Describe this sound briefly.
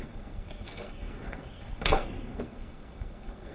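Scattered metal clicks and clinks of hand tools on the steel pedal cluster while the accelerator pedal's cotter pin is worked out: four sharper clicks spread through, with lighter ticks between them.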